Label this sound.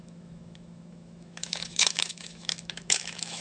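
foil wrapper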